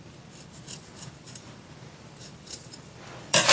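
Scissors cutting through a thick ribbed knit sweater sleeve: faint small snips, then one much louder sharp clack about three and a half seconds in.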